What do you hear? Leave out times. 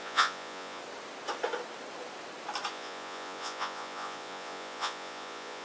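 Light taps and clicks of a brush and watercolour paper being handled on a wooden painting board, about seven in all, the first the loudest, over a low steady hiss.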